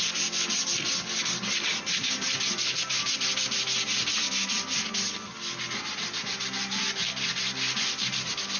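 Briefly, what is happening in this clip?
Hand sanding of a car's bare steel front pillar, scuffing the repaired metal before paint.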